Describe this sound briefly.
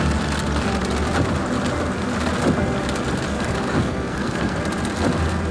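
Heavy rain drumming on a car windshield, with irregular sharp drop hits over a steady low hum of the moving car and its tyres on the wet road.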